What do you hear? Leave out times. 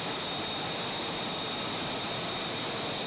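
F-35A's single Pratt & Whitney F135 turbofan running steadily on the ground: a loud, even rush of air with a high, steady whine over it.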